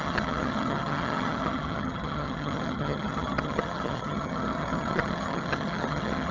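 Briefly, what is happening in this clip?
Briggs & Stratton LO206 four-stroke single-cylinder kart engine running hard, heard on board the kart, its pitch rising and falling a little as it laps the oval.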